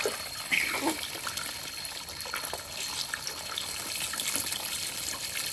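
Steady trickle of running water, with a couple of short high-pitched sounds about half a second in.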